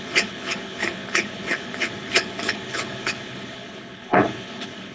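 Pepper mill being twisted over a bowl, its grinding going in short, even ratcheting strokes of about three a second, which stop a little after three seconds. One sharp knock follows about a second later.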